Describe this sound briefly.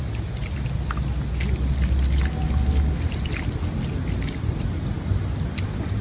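Water poured from a plastic jug onto bare feet and grass, heard as faint scattered splashes and drips over a low steady hum.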